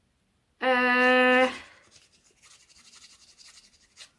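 A woman's closed-mouth "mmm" hum at one steady pitch for about a second, followed by faint scratching as a scratch card's coating is rubbed off.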